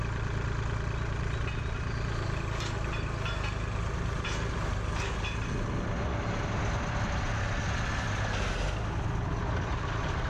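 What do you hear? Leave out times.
Kubota L2501 compact tractor's three-cylinder diesel engine running while its front loader works at a large tree stump.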